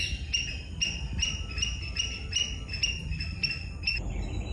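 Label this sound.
bird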